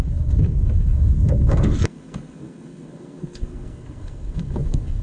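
Loud low rumble with a few light clicks that cuts off abruptly a little over one and a half seconds in, leaving a faint steady hum and occasional clicks while the low rumble slowly builds back.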